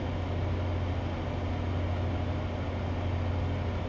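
Steady low hum with an even hiss underneath, unchanging throughout: background room noise.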